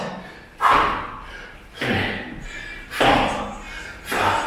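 Feet landing during skater hops on a rubber-matted floor: a thud about every second, four in all, each fading away before the next.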